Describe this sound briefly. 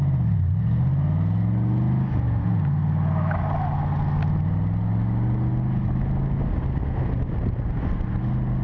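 1992 Corvette's V8 engine pulling hard on an autocross run, its pitch rising and falling again and again as the driver accelerates, shifts and lifts between cones. Short bursts of tyre squeal come through in several corners.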